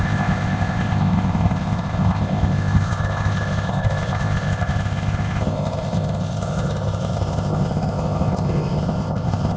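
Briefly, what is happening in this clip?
Small petrol engine running steadily at idle, with a low, even pulse.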